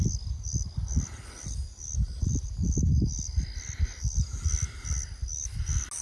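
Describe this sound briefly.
Insects chirping in a steady, high-pitched, evenly pulsing trill, with irregular gusts of wind rumbling on the microphone.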